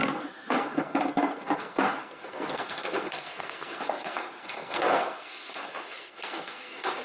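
Scattered knocks, taps and rustling as a moulded rear spoiler is lowered onto a pickup's roof and pressed into place by hand, the loudest knock about four and a half seconds in.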